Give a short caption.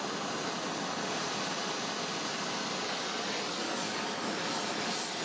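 A gas welding torch lights with a sharp pop as a spark striker is held at its nozzle.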